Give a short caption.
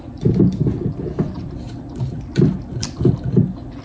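Close-up eating of hot instant ramen noodles: quiet chewing and mouth sounds, with a few light clinks of a metal fork against a glass bowl.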